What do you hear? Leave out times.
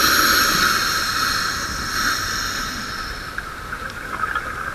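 Scuba diver's regulator breathing underwater.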